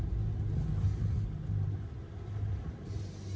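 Boat engine running at trolling speed, a steady low rumble, with water rushing in the wake; a brief rise in hiss near the end.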